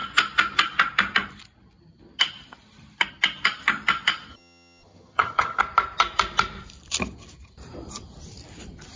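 Steel chisel being knocked into the rotten, bark-filled crack of a tree-stump vase blank to chip it out. The sharp, ringing knocks come in three quick runs of about six to eight, roughly five or six a second, with a single knock between the first two runs. Fainter scraping and knocks follow near the end.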